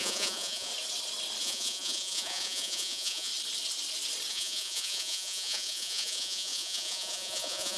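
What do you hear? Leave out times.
Tap water running steadily into a metal sink and splashing over a chicken carcass as it is rinsed and rubbed by hand, with a few light knocks against the sink.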